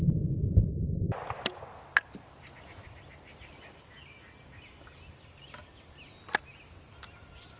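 A deep, muffled rumble with no highs, the slowed-down sound of a shot from slow-motion footage, fades and cuts off abruptly about one and a half seconds in. Then comes a quiet field with birds chirping and a few sharp clicks.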